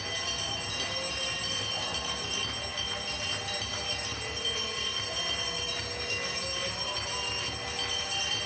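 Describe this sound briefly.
Temple bells ringing continuously during an aarti, a dense steady metallic ringing with high sustained tones.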